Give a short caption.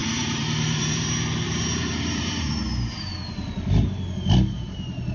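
Engine of a white GMC Sierra heavy-duty pickup running loud through a large exhaust tip.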